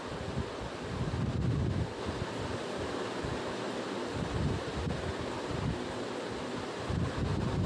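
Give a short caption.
Steady rushing air noise, like a room fan.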